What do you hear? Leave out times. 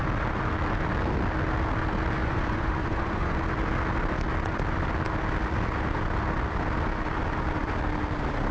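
Honda CB1000R inline-four engine heard from the rider's seat. The engine note drops as the throttle is eased.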